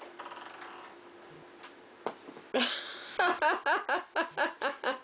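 A person laughing hard: a loud burst, then about nine quick "ha"s over two seconds, with a couple of light clicks shortly before.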